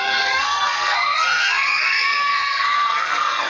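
A crowd of children shouting and cheering together, many high voices at once, swelling to its fullest in the middle.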